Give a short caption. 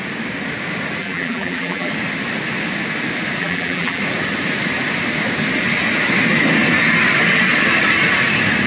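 LMS Royal Scot Class No. 46115 Scots Guardsman, a three-cylinder 4-6-0 steam locomotive, hissing steam loudly and steadily as it draws through the station.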